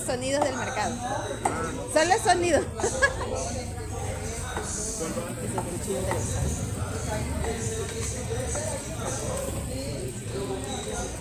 Soundscapes > Urban
Esta caminata dentro del Mercado de la Sierra, un mercado con mucha historia que surge en 1970. Sonidos típicos de un día común de la semana. Se escuchan sonidos de tacos, taquerías, taqueros, licuados, personas conversando tanto adultos como niños jugando. Audio realizado por Dalia Velazquez. This walk through the Mercado de la Sierra, a market steeped in history that opened in 1970. Typical sounds of an ordinary weekday. You can hear the sounds of tacos, taquerias, taqueros, smoothies, and people chatting, both adults and children playing. Audio by Dalia Velazquez